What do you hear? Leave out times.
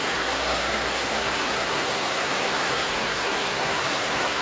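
A waterfall and the rocky stream below it rushing and splashing over boulders: a steady, even wash of water that never lets up.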